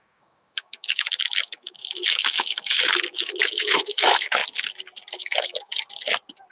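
Foil wrapper of a baseball card pack being torn open and crinkled by hand, a dense crackling that starts about half a second in and stops abruptly near the end.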